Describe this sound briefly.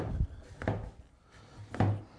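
Hand siphon pump drawing gasoline out of a snowblower's fuel tank into a plastic gas can: scattered light clicks and knocks from the pump and hose as it is worked.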